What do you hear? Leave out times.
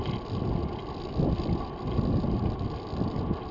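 Wind buffeting the microphone of a handlebar-mounted camera on a moving mountain bike, with tyre and road rumble. The sound is a loud, low rush that swells and dips in gusts.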